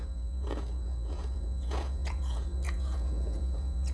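Close-up chewing of a mouthful of crunchy assorted peanuts: about half a dozen sharp, irregular crunches. A steady low electrical hum runs underneath.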